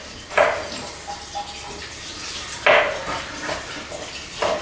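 Kitchen utensils clattering: three sharp knocks with lighter clinks between them, from a knife slicing tomatoes on a wooden cutting board and a spoon in a bowl.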